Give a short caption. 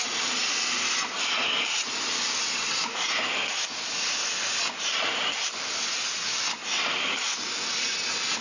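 JCUT-1325 CNC plasma cutter's torch hissing loudly as it cuts stainless steel sheet.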